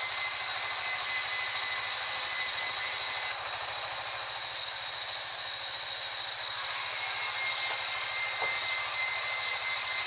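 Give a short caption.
Sawmill band saw running and ripping a thin board off a wooden timber.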